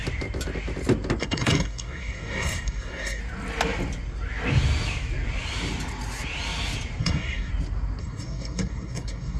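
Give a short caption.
Small plastic clicks and rattles.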